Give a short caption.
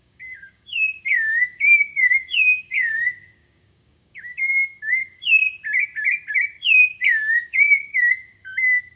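Rufous-bellied thrush singing.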